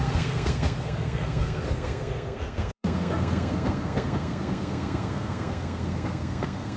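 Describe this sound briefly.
Class 68 diesel locomotive's Caterpillar V16 engine running with a steady low drone, heard from inside a coach behind it, mixed with the clatter of wheels on rail.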